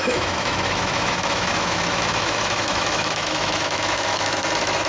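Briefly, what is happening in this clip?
A machine running steadily, with a fast, even rattle over a steady hum.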